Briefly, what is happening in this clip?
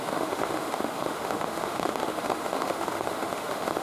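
Steady rain falling on a river's surface: a dense, even hiss of countless small drop impacts.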